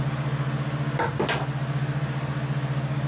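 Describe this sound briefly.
Steady low machine hum of running workshop equipment.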